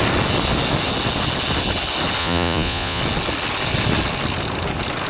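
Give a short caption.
Road bike's rear freehub buzzing as the rider coasts, a steady high-pitched whir over wind rush on the microphone.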